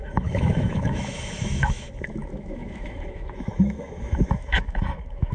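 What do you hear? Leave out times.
A scuba diver breathing through a regulator, heard underwater.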